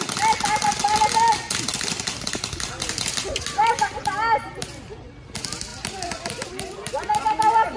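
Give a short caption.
Airsoft guns firing in rapid strings of sharp clicks, with players' voices calling out over them.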